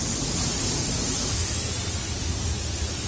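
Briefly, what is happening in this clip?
Automotive gravity-feed paint spray gun hissing steadily as paint is sprayed onto a car.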